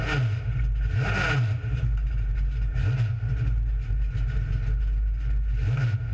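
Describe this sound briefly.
Race car engine idling with a loud, steady low rumble, heard from inside the cockpit, with a few brief revs.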